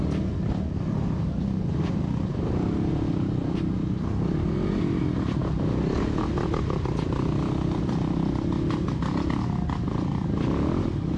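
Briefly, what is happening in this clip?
Dirt bike engine running as the bike is ridden over a rough forest trail, its pitch rising and falling with the throttle.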